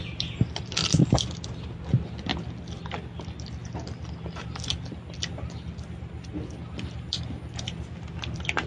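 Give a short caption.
Whole cooked crab being eaten by hand: shell and legs cracking and crunching between fingers and teeth, with chewing.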